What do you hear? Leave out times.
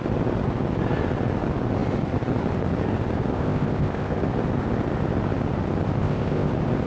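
Steady rushing noise, most like wind, with no distinct strokes or events.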